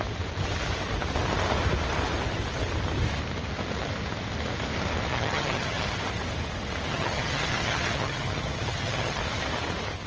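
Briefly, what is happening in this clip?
Heavy rain pouring steadily on a backpacking tent's nylon fly, heard from inside the tent, with wind shaking the fabric.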